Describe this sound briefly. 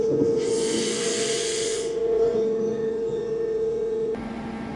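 Hydraulic ground cart bringing 3000 psi onto an A320's hydraulic system.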